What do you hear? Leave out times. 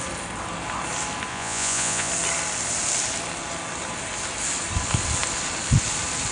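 Whole mackerel sizzling as they are laid one by one on a salt-covered iron disc over a wood fire.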